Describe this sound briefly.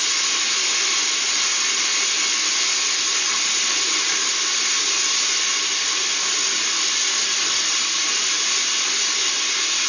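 Ideal Praktik 40 plasma cutter cutting 3 mm stainless steel: a steady hiss of the air-plasma jet.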